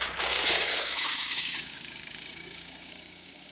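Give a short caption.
Small engines of a youth ATV and a mini bike running.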